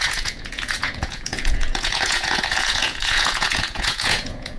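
Foil Pokémon booster-pack wrapper crinkling and crackling as it is handled, with a sharper crackle a little after four seconds in.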